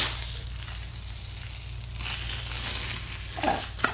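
Clear adhesive strip being peeled off the skin at the hairline, a rough tearing sound. There is a brief burst right at the start and a longer spell of tearing in the second half.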